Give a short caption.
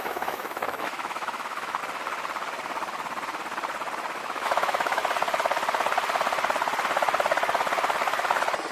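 Sikorsky MH-60 Seahawk helicopter lifting off and flying away: a dense rushing of rotor and turbine noise that rises and falls in level.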